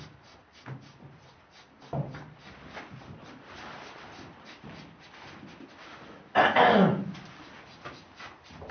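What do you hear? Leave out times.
Razor scraping and rubbing over the wet hair of a cow's flank in quick repeated strokes as the flank is shaved for a caesarean.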